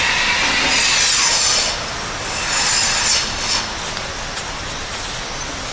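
Hands briskly rubbing and scratching a long-haired dog's thick coat, a rustling hiss of fur that comes in two stronger bursts, about half a second in and about two and a half seconds in.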